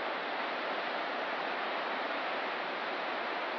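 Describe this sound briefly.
Ocean surf washing continuously as a steady hiss, rising and falling only slightly in level.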